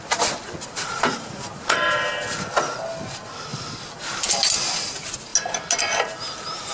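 Vice grips and steel drum-brake hardware clinking and clicking as the locking pliers are worked off a freshly hooked brake return spring: a string of sharp metallic clicks, a few ringing briefly.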